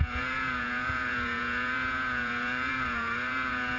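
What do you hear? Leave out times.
Polaris 800 Dragon snowmobile's two-stroke twin running at high revs on a steep climb, its pitch wavering as the throttle is worked.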